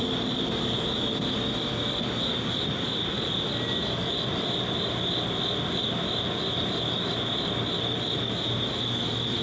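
Steady high-pitched chirring of night insects, a continuous trill with a slight pulse. A faint low hum underneath grows louder near the end.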